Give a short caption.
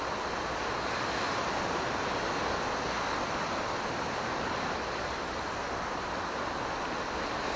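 Steady noise of surf breaking and washing over a rocky shore, mixed with wind on the microphone.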